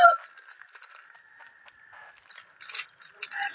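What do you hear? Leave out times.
A rooster crowing.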